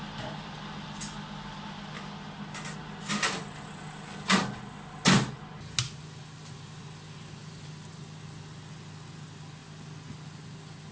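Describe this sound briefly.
Steady electric hum of a food dehydrator's fan running.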